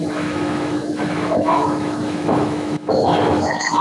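Background noise from an open microphone on a video call: a steady electrical hum under a muffled, indistinct rustle, growing louder near the end.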